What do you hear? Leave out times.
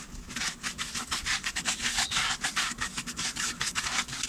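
Paper towel wiping sanding sealer onto a cherry bowl: faint, quick rubbing strokes of towel on wood.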